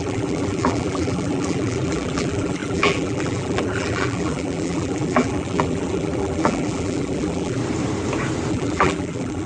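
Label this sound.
stirring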